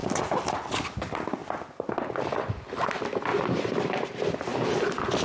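A stiff waterproof dry-bag liner crinkling and rustling as it is pushed down into a soft motorcycle pannier's outer shell, a dense run of crackles and scrapes.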